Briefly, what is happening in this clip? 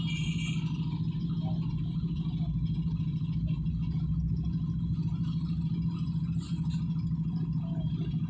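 Jeepney engine running steadily in slow traffic, heard from inside the cab as an even low drone.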